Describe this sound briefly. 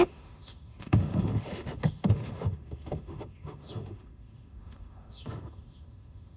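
Zamberlan GTX leather hiking boots treading on a black plastic garbage bag stuffed with trash.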